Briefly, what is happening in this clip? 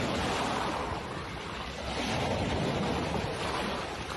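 Sea waves breaking and washing up a pebble beach.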